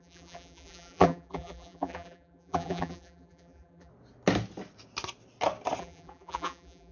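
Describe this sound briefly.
Cardboard box and packaging handled by hand: scattered knocks, scrapes and rustles.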